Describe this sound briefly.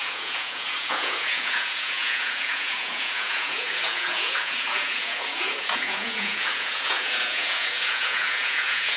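Steady hissing kitchen noise while food is served, with a few short clinks of metal utensils against steel pots and dishes.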